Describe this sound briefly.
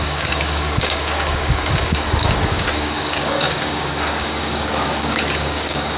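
Scattered light clicks and taps of a drinking glass and a ceramic plate being handled on a wooden desk, over a steady low hum.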